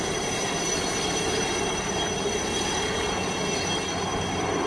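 Navy helicopter flying low overhead: steady rotor and turbine noise with a thin, constant high whine.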